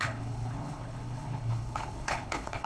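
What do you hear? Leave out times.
Small hard-plastic toys clicking and tapping as hands pick them up and handle a pink toy mobile phone.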